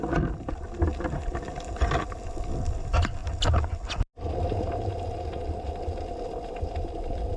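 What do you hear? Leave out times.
Underwater sound picked up by a diver's camera: a steady low hum with scattered sharp clicks and knocks.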